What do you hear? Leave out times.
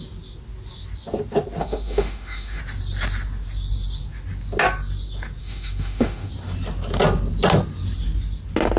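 Metal clicks and clinks of hand tools and parts being handled.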